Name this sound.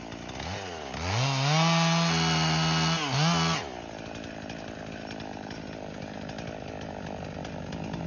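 chainsaw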